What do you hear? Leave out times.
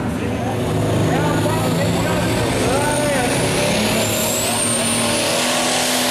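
Turbocharged diesel engines of pulling tractors running hard under load as they drag a weight-transfer sled.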